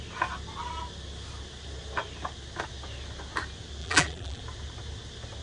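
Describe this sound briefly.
Hard plastic clicks and knocks as a Ryobi 40V lithium battery is pushed onto its adapter mount on a steel bicycle rear rack and the rack is handled.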